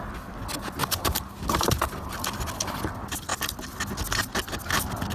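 Scraping, rustling and irregular clicks of a 2.5 mm twin-and-earth cable being fed by hand through holes in floor joists and dragged over dusty debris, loudest about one to one and a half seconds in.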